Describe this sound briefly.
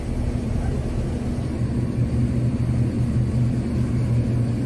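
Engine running steadily nearby, a constant low hum.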